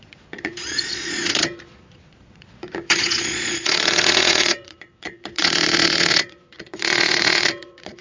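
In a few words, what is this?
cordless drill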